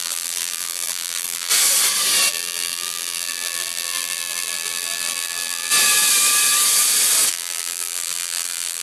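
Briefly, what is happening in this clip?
Drill running as it cuts the bore of a wing attach fitting: a steady hiss under a high whine whose pitch sags and recovers several times as the bit loads up in the metal.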